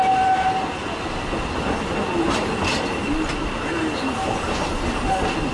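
Walt Disney World Railroad steam train running, heard from one of its passenger cars: a steady rumble and rattle of the rolling cars, with a steady high tone that stops about a second in and two sharp clicks of the wheels over rail joints around two and a half to three seconds in.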